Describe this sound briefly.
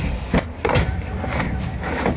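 Cut marble strips being stacked by hand: a series of sharp stone-on-stone knocks and clacks.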